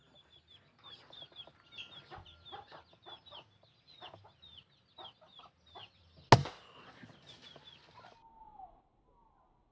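A single sharp air-rifle shot about six and a half seconds in, the loudest sound, over a rapid run of short, high, downward-sliding animal calls, a few a second. Near the end lower, descending calls take over.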